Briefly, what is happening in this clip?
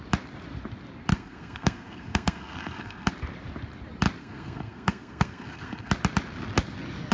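Fireworks display.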